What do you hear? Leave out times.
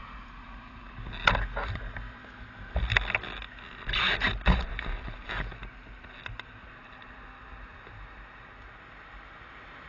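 A helmet-mounted action camera being handled.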